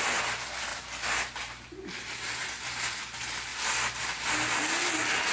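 Plastic wrapping rustling and crinkling as accordion shoulder straps are pulled out of it, in uneven surges that are loudest near the end.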